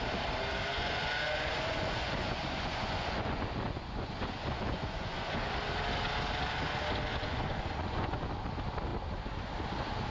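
Wind buffeting a microphone slung under a moving 2012 Jeep Wrangler JK, over the faint hum of its V6 through the stock exhaust, whose pitch rises a couple of times as the Jeep gathers speed. The stock exhaust is barely heard: before the upgrade, there was really just nothing.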